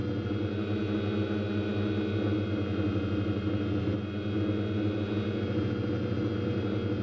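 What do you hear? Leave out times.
DJI F550 hexacopter's six electric motors and propellers running steadily in low flight, picked up by a camera mounted on the airframe: a loud, unbroken drone of several steady tones layered together.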